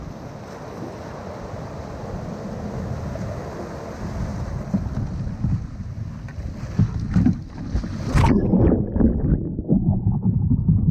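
Shallow surf washing and hissing around a kayak, with wind buffeting the microphone. About eight and a half seconds in, a wave breaks over the boat with a loud splash; after it the sound turns muffled, with low sloshing thumps, as water covers the microphone.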